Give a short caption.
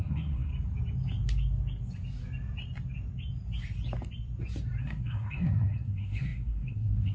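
Small birds chirping over and over in the background above a steady low hum, with a few soft clicks from macrame cord being handled.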